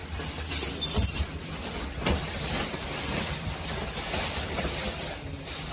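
Rustling of a nylon puffer jacket as it is pulled on over the arms and shoulders, with a sharp click about a second in and smaller ones just before and about a second later.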